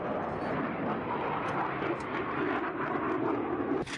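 Loud, steady noise of a jet aircraft engine running nearby, dropping away abruptly near the end.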